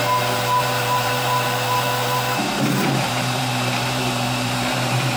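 Prusa i3-style 3D printer running a print: its stepper motors whine in steady tones that change pitch as the head moves, with a short burst of noise about three seconds in.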